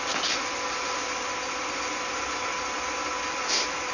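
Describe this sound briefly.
Axminster wood lathe running steadily with a log blank spinning on it: a steady high-pitched whine over a hiss, with a few faint clicks.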